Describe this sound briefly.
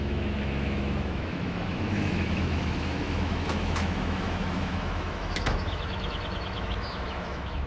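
Road traffic: a steady low engine drone.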